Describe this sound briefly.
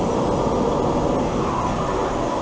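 Lima Metro Line 1 AnsaldoBreda train running, heard from inside a passenger car: a steady, loud rumble with a faint steady whine.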